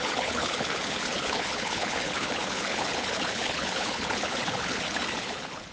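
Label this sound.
stream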